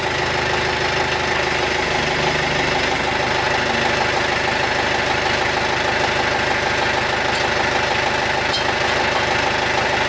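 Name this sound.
tractor engine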